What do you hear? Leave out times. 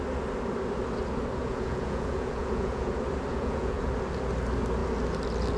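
Honeybee colony buzzing steadily on the open hive and the frames being lifted out: a dense, even hum of many bees.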